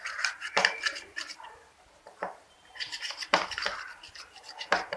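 Plastic spoon stirring thick slime in a plastic bowl: irregular scrapes and clicks of spoon against bowl, loudest about a second in, halfway through and near the end.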